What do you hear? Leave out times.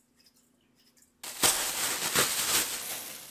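Wooden chopsticks beating eggs in a stainless steel bowl, fast clicking and scraping against the metal in long runs broken by pauses.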